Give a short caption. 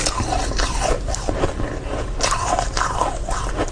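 Close-miked crunching of frosty flavoured ice being bitten and chewed, with crackles and scrapes of ice broken apart by hand.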